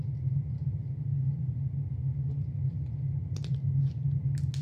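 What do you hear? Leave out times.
Steady low rumble.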